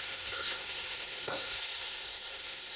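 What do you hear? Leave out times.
Baby scallops, bell pepper and green onion sizzling in hot oil in a wok, with a metal wok spatula scraping and knocking against the pan a few times as they are stirred.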